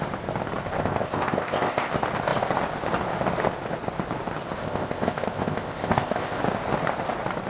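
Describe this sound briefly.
Heavy rain with hail beating on the roof overhead: a dense, steady patter dotted with many sharp individual strikes.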